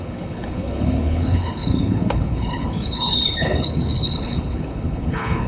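A vehicle's brakes squealing in high, wavering tones over a low engine rumble, with a couple of sharp clicks, then a short beep near the end.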